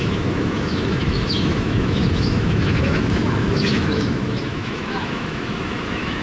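Outdoor ambience: scattered short chirps from small birds over a steady low rumble.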